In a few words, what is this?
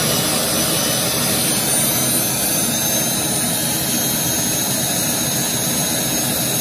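turbine engine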